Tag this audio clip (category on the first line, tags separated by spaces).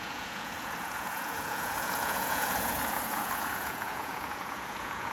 Soundscapes > Urban
Car Drive-by field-recording